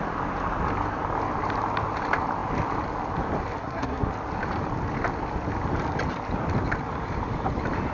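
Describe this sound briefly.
Wind rushing over an action camera's microphone during a bicycle ride, with steady road noise and a few small sharp knocks.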